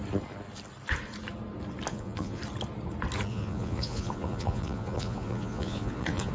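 A spatula stirring chicken and mushrooms through a thick sour cream sauce in a frying pan, wet and squelching, with a few sharp knocks of the spatula against the pan, the loudest a little under a second in.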